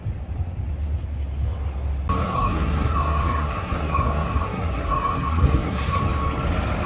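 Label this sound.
backup alarm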